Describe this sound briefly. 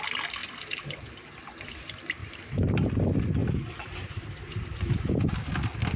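Water pouring onto the leaves of a plant, splashing and trickling, with several dull low rumbles coming and going.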